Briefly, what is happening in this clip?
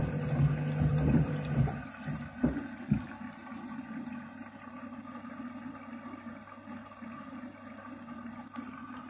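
Front-loading washing machine in a wash with shoes in the drum.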